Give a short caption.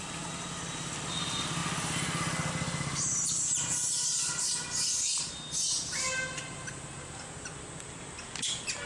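Road traffic passing close by.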